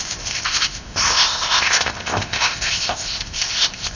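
Paper rustling and sliding as a picture book's page is turned by hand, with a light tap near the end.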